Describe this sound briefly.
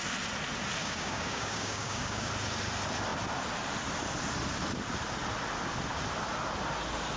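Street traffic on a wet road.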